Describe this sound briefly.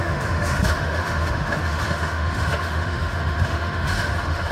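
Yanmar YT490A tractor's diesel engine running steadily while it drives a rear-mounted rotary tiller through the soil.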